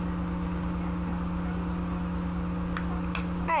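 A steady low electrical hum with no change in pitch, a couple of faint clicks about three seconds in, and a girl starting to speak near the end.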